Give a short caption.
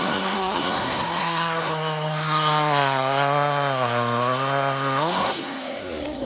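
BSC Power petrol chainsaw, a two-stroke engine, revving and cutting through a log. The engine pitch drops and wavers under load in the cut and rises again when it frees up.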